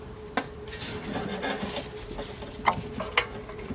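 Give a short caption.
Metal exhaust parts and bolts being handled and fitted under a truck: a few sharp metallic clinks spread through, over low rubbing and rustling.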